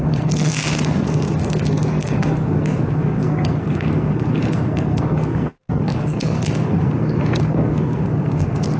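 Bernese mountain dog chewing on a green chew toy: irregular soft clicks and crunches of teeth working the toy, over a steady low hum. The sound drops out for an instant about five and a half seconds in.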